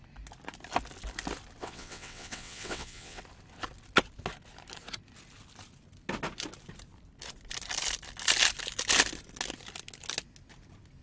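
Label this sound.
shrink wrap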